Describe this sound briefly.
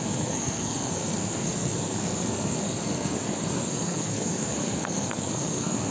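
Steady rush of a fast mountain river or stream, an even unbroken noise.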